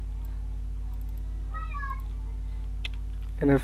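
Steady low hum throughout, with a brief, faint, wavering high-pitched call about two seconds in, and a man's voice saying one short syllable near the end.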